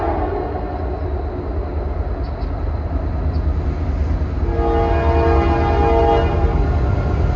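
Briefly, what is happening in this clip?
Diesel freight locomotive's multi-note air horn sounding the grade-crossing signal, long, long, short, long, each blast louder as the train approaches. After the horn, the train's steady rolling rumble grows as it comes past.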